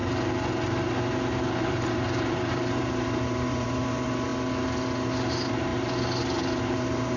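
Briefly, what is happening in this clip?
Drill press running steadily while a small cutter surfaces an aluminium amplifier heatsink fed on a cross-slide vise, with light scraping and small ticks of chips over the motor hum.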